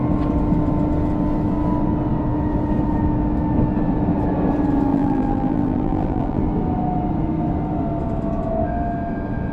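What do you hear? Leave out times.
Electric local train running and slowing down, heard from inside the carriage: its motor whine falls steadily in pitch and the running noise grows quieter as it brakes into a station.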